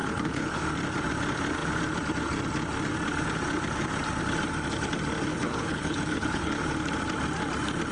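A motorboat's engine running steadily, an even drone that holds the same pitch.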